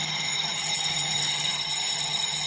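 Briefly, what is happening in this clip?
Electric fire alarm bell ringing continuously with several steady high tones over a low hum, set off by a triggered fire detector.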